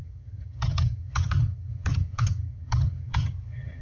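Computer keyboard typing: a short, irregular run of about nine keystrokes over three seconds, a brief terminal command being typed and entered.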